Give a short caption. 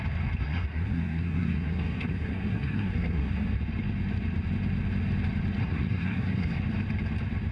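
Dirt-track race car engine heard from inside its own cockpit, running loud at speed through a hot lap. The revs climb several times as it accelerates, with steadier running in between.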